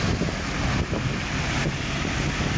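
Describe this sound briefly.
Steady rushing of wind buffeting the microphone, over the rumble of road traffic.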